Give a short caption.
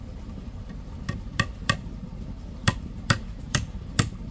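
Knife chopping on a cutting board.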